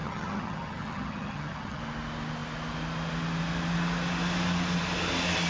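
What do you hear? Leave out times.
Car engines idling across several short clips.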